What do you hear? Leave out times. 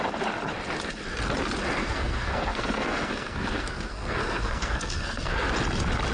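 Radon Jab enduro mountain bike descending a dirt trail, heard from a camera mounted on the rider or bike: wind rushing over the microphone, tyres rolling over gravelly dirt and the bike rattling over bumps.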